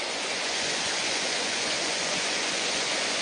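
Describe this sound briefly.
Creek water cascading over rocks at the top of a waterfall: a steady rushing flow.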